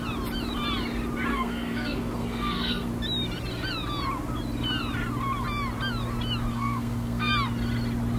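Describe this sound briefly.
A flock of birds calling: many short hooked calls overlapping one another without pause, over a steady low hum.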